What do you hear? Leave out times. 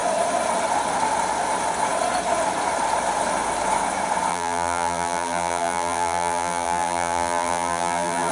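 LG Direct Drive front-loading washing machine tumbling a load of laundry, its drum turning steadily.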